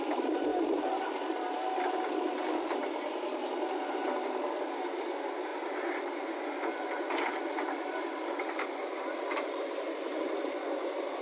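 JCB backhoe loader's diesel engine running steadily as the machine works bogged in deep mud. A few short sharp knocks cut through it, the loudest about seven and a half seconds in.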